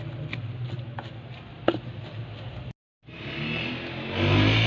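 Wooden pestle pounding boiled chana dal and chicken in a wooden mortar: a few irregular soft knocks in the first two seconds over a steady low hum. The sound cuts out briefly about three seconds in.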